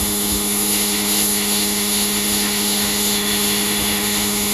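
Pressure washer running steadily: an even motor-and-pump hum with the hiss of the water jet spraying a van's floor carpet.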